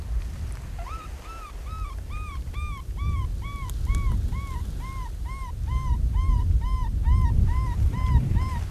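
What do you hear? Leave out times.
Predator call sounding a canine-like whimpering distress cry.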